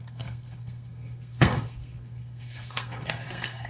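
A picture book being handled and its page turned, with one sharp knock about one and a half seconds in, over a steady low hum.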